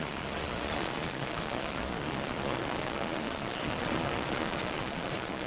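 Steady, even rush of sea water washing against a rocky shore.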